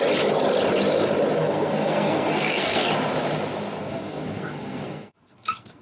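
Aircraft engine noise: a steady roar with a low hum underneath, fading from about three seconds in and cutting off suddenly a little after five seconds.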